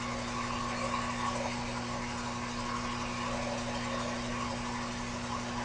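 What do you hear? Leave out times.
Mini lathe running steadily while turning a bronze workpiece: a constant motor and gear hum with an uneven, scratchy hiss of the tool cutting over it.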